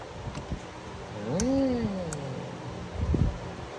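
A single drawn-out vocal call about one and a half seconds in, rising then falling in pitch, with two sharp clicks during it.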